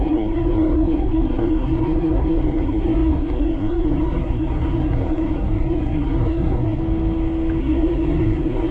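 Ola S1 Pro electric scooter cruising at a steady top speed of about 80 km/h in Normal mode: one steady, unchanging hum from its drive, over heavy wind rumble on the microphone.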